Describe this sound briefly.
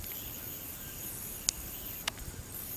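Yo-yo spinning on its string.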